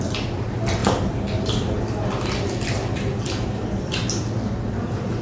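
Close-up eating sounds of two people eating by hand: wet chewing and mouth clicks, and fingers squishing soft fried luchi bread in curry. The sounds come as irregular short clicks and squelches, the strongest about a second in, over a low steady hum.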